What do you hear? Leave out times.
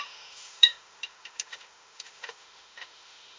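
Steel floor jack being handled and set under the car.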